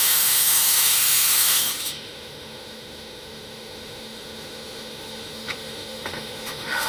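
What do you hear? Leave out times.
Stationary woodworking machine cutting a wooden board, loud cutting noise over the motor's steady hum.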